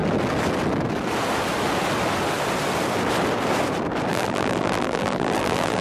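Steady rush of wind buffeting the microphone from a moving car, over the car's road noise.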